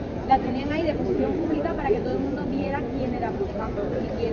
Brugge, België - Guided tour of Bruges
Guided tour of the Brugge city near the Mozarthuys. Very much tourists and a lot of guides showing the way with colourful umbrellas.